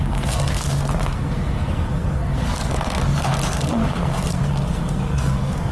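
Soft rustling and crinkling of gloved hands rubbing over skin, clothing and the treatment-table cover during hands-on muscle work at the neck and shoulder, over a low steady hum.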